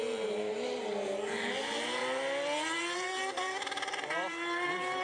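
Yamaha MT-10's crossplane inline-four engine under throttle, its pitch holding for a second or so, then climbing steadily over the next few seconds, with a few short blips near the end.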